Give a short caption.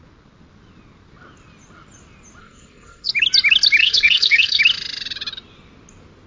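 A crow cawing in two runs of six evenly spaced caws.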